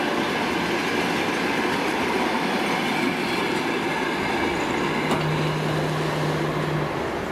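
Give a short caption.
Passenger train coaches rolling past.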